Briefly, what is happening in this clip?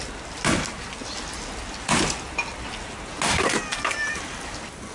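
A hatchet chopping thin branches on a wooden log chopping block.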